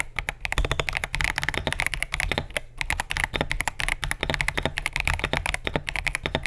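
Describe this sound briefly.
Continuous typing on an FL·ESPORTS CMK75 mechanical keyboard with FL.CMMK Glacier Pink switches, a polycarbonate plate, gasket mount and PBT double-shot FSA-profile keycaps.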